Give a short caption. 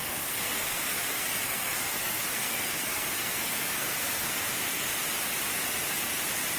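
Waterfall and cascades: water pouring over rocks into a pool, a steady loud rushing noise.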